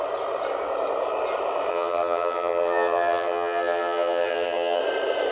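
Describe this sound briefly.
Radio-controlled Scania 6x4 model truck driving with its loaded low-loader: a steady mechanical running sound.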